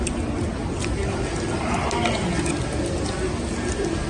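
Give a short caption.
Soft handling of a raw chicken wing as the skin is worked back off the bone by hand, over a steady outdoor background.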